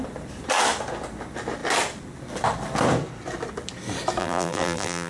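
Handling and rummaging noises while a Nerf magazine is fetched: three sharp scraping knocks about a second apart, then a run of small clicks and rattles.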